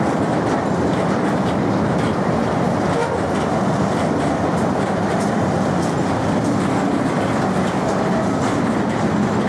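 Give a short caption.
Covered car-carrier wagons of a loaded freight train rolling past close by, a steady rumble of wheels on rail with frequent clicks as the wheels run over the rail joints.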